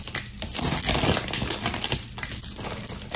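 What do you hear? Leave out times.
Packaging crinkling and rustling while jewelry is handled and unwrapped: a run of small crackles.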